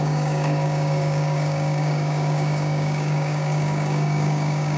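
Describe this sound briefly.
Espresso machine pump running steadily while a shot is pulled, a low hum with higher overtones.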